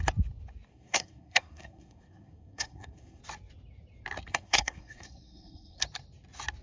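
Polymer 22 LR magazine knocking and clicking against the magwell of a Smith & Wesson M&P 15-22 as it is handled and pushed in: a string of sharp, separate plastic clicks and taps, about ten in all.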